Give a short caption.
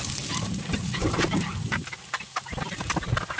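Kitchen handling noises: scattered light clicks and taps of a wooden spoon and a glass mixing bowl, and the crinkle of plastic wrap being pulled over the bowl.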